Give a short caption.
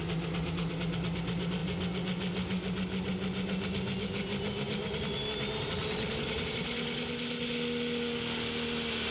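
Pro Stock pulling tractor's turbocharged diesel engine running flat out under load during a pull.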